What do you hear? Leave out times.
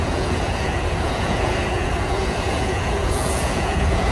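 Train rolling on the rails with a steady low rumble and faint wheel squeal.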